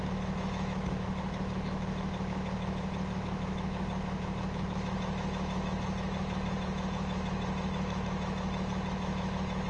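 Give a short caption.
An engine idling steadily: a constant low drone that doesn't change in pitch or level.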